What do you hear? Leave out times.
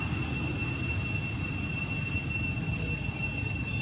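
A steady high-pitched insect drone over a dense low rumble.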